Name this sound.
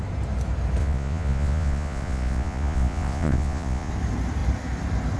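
truck door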